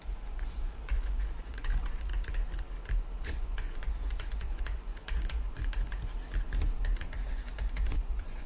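Stylus tapping and scratching on a tablet screen while writing by hand: a run of light, irregular clicks over a low steady hum.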